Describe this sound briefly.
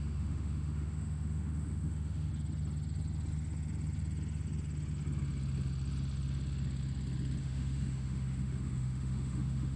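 A steady low engine-like drone with no breaks.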